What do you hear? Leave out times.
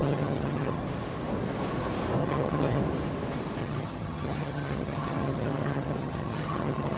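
Bowling alley din.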